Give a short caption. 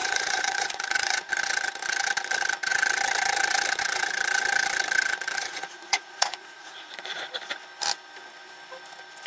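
A hand tool scraping the coating off a tablet's printed circuit board to bare the copper.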